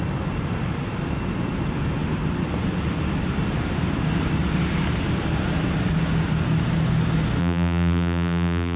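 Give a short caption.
Steady low rumble of outdoor background noise, like distant engine or traffic noise, with a thin steady high-pitched tone running above it.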